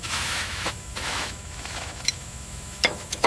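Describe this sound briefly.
Water dripping and trickling, with many small irregular drips and plops.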